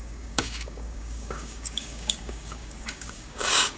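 Small sharp clicks and taps, with a short rush of breathy noise near the end, over a steady low hum in a small room.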